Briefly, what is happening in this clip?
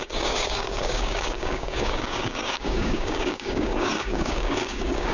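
Shaved ice crunched and chewed in the mouth close to a clip-on microphone: a dense, continuous run of crackly crunches.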